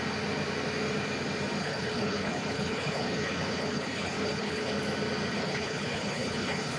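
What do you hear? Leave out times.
Milling machine running steadily with its spindle gears whining as a small drill bores a pilot hole in a steel driveshaft flange.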